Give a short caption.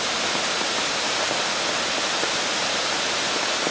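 Waterfall swollen by heavy rain: a steady, full rush of falling water.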